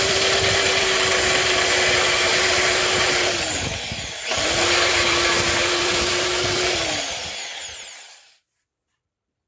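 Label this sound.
belt sander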